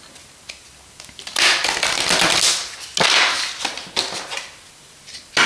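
A deck of reading cards being shuffled and handled by hand: three brief swishes, about a second and a half to two seconds apart, with faint ticks of cards in between.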